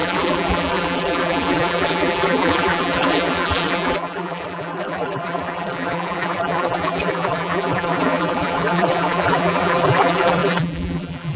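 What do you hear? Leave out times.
Steady rushing of a valley stream's water, an even roar with no distinct events.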